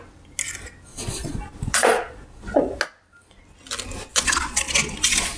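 Eggs being cracked one after another and broken open over a glass mixing bowl: several sharp taps and crackles of eggshell.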